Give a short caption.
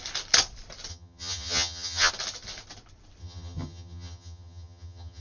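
Football trading cards being slid apart and flipped through by hand: four spells of dry, scratchy rustling, with a few single knocks in between.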